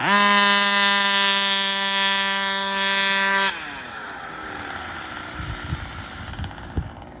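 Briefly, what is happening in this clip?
Rovan 34cc two-stroke engine in a large-scale RC Baja buggy, held at full throttle in long, steady high-pitched pulls. Between the pulls the car is farther off and the engine is quieter.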